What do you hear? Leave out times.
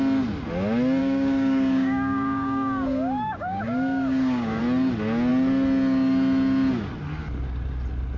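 Snowmobile engine running at high, steady revs while the sled climbs through deep snow.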